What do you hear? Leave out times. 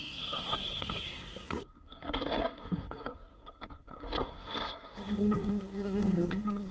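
Bees buzzing close by.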